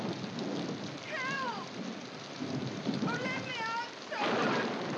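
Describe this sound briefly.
Storm sound: heavy rain with thunder rolling and swelling several times.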